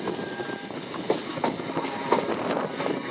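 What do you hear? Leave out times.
Passenger train running over pointwork, its wheels clattering in an irregular run of clicks over the switches and rail joints. It is heard from a window beside the carriage.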